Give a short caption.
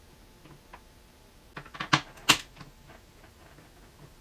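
Scattered light clicks and taps of a hand screwdriver working pan head screws out of the trunk lid hinges.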